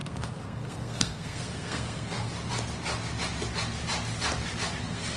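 Scattered rustles, scuffs and soft taps of a Shiba Inu grabbing and nosing a plush toy on a foam play mat, with one sharper click about a second in, over a steady low hum.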